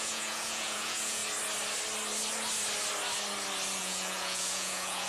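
Diesel pulling tractor engine running flat out under heavy load as it drags the weight-transfer sled, a loud, steady engine note with a harsh hiss over it.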